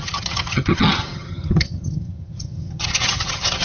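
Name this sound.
plastic bag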